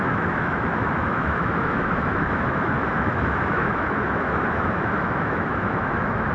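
Steady rushing of river water through a canyon, an even roar with no rhythm, cut short by a sharp click near the end after which it drops quieter.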